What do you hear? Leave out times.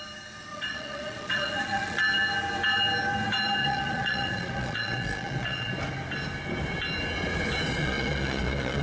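NJ Transit train horn sounding two long blasts of a multi-tone chord.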